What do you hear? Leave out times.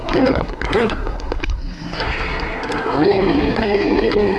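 Radio-controlled Pro Boat speedboat's electric motor.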